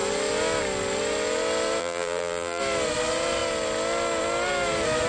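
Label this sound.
quadcopter drone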